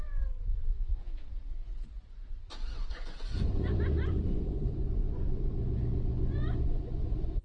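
Chevrolet Silverado pickup engine with a Borla exhaust being started: the starter cranks briefly, the engine catches about three and a half seconds in with a short rev, then settles to a steady idle. The sound cuts off abruptly near the end.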